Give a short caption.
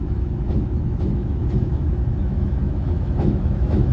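A slow-moving train rolling along the track.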